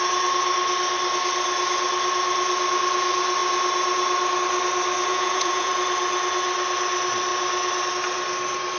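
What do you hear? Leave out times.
Steady hum and whine of running electrical equipment: two constant tones, one low and one higher, over an even hiss.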